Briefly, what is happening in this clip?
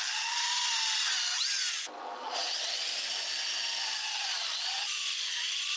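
A power saw cutting a curve through a wooden board, its whine bending up and down in pitch.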